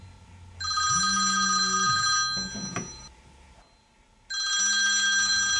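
Smartphone ringing with an incoming call: two rings of about a second and a half each, about two seconds apart, with a brief click between them.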